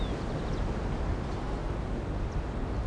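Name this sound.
outdoor ambience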